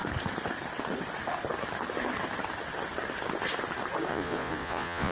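Steady light rain falling on wet pavement and leaves, with many irregular drops tapping and dripping, and footsteps on the wet ground.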